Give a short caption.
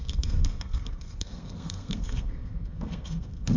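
Irregular light taps, clinks and scraping as rusty steel scraps are handled and picked from the edge of a cut-out opening in a steel cabin top.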